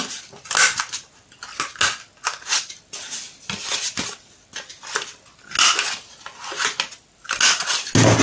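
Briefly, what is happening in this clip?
Handheld corner punch cutting the corners of kraft cardboard cards.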